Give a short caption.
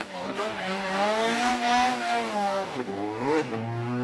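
Rally car engines running hard along a stage, revving up and dropping again and again as the cars accelerate, brake and change gear.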